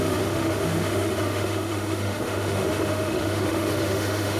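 Metal lathe running steadily with a low hum while a tailstock drill bores into a metal ring held in the chuck. It falls much quieter near the end.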